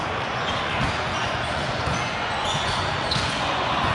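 Volleyball play: a few sharp ball strikes and bounces over a steady, dense background din.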